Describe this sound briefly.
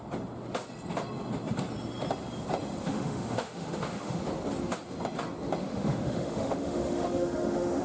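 Jōshin Electric Railway 700 series electric train (a former JR 107 series two-car set) rolling slowly past over pointwork, its wheels clicking over rail joints and switches.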